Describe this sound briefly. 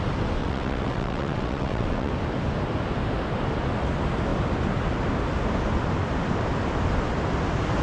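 Sea surf washing on a sandy beach, with wind rumbling on the microphone.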